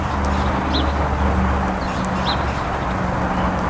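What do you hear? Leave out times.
Small songbirds giving a few short, high chirps over a steady outdoor hiss and low hum, with faint light ticks as birds feed.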